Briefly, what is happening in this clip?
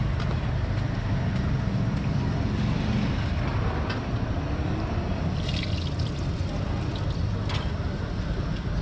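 Busy street ambience.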